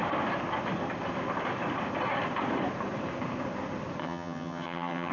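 Hydraulic excavator's engine running while it tears down a house, with repeated clattering crashes of falling rubble and roof tiles. The crashes are loudest right at the start, again two to three seconds in, and near the end.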